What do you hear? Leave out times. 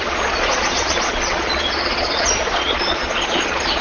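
Steady rush of flowing water, like a stream.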